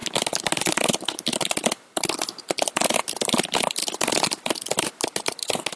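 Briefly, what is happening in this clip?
Typing on a computer keyboard: quick runs of key clicks.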